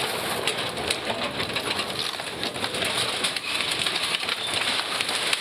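Wooden kiosks being knocked down by a tracked excavator: a continuous run of cracks, snaps and crunching as the timber boards and frames splinter and collapse.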